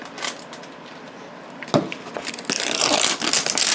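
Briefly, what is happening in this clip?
Plastic baby-bottle-shaped toy blind packages being handled: scattered light clicks and taps.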